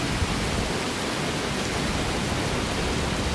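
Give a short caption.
Heavy rain falling in strong wind: a steady, dense rushing with a low rumble underneath.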